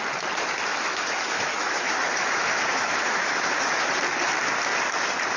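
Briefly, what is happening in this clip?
A large audience applauding steadily.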